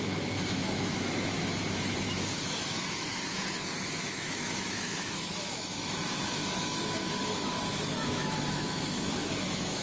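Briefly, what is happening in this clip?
Electric straight-knife fabric cutting machine running steadily, its vertical reciprocating blade cutting through a stacked lay of 260 gsm cotton fleece.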